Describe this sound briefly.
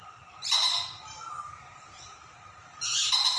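Birds in an aviary calling: bursts of short, harsh squawks and chirps that come in clusters, with brief gaps between them.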